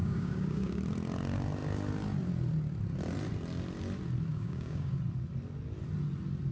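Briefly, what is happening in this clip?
A 70cc four-stroke Baja Dirt Runner dirt bike engine running and revving as it rides around a dirt track.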